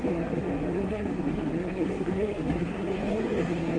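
Steady low background hum and hiss: the room tone of a large locomotive shed, with no distinct event.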